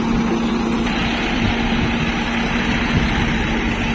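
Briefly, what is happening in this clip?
Heavy diesel engines running steadily: a Hyundai 140 excavator and a Sonalika farm tractor pulling a trolley loaded with earth.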